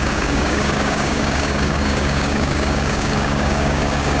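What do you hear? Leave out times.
Agusta 109 twin-turbine helicopter running on the ground: a steady turbine whine and high whistle over a low rotor thrum.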